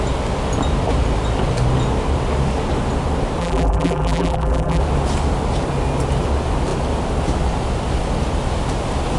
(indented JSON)
{
  "title": "Suffex Green Lane, GA - Windy Fall Day",
  "date": "2019-11-27 16:11:00",
  "description": "A recording of a beautiful fall day. This was taken from a porch with a Tascam DR-22WL and a windmuff. You can hear leaves, vehicles, people talking by the side of the road, wind chimes, and a few other sounds as well.",
  "latitude": "33.85",
  "longitude": "-84.48",
  "altitude": "296",
  "timezone": "America/New_York"
}